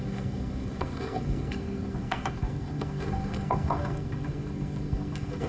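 Small plastic-and-metal clicks and taps of an M.2 NVMe SSD being fitted into its motherboard slot. There are a few sharper clicks, one about two seconds in and a close pair near four seconds, over a faint steady hum.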